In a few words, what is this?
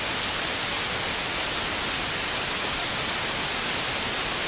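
static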